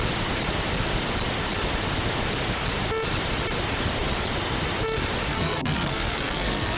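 Loud steady hiss of static from a broken-up TV recording, with no speech. Two short beeps sound about two seconds apart near the middle.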